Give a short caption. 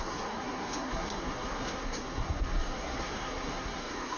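Handling noises from cleaning out a wire-grid guinea pig cage: fleece liners and hay being moved about, with scattered sharp clicks and low knocks, over a steady background hum.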